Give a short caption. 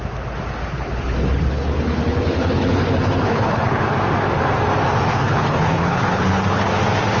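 Diesel locomotive drawing slowly closer, its engine running with a low, steady note.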